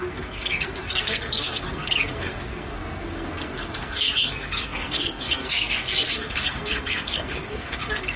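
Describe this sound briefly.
Birds chirping and squawking on and on, with a few sharp clicks now and then.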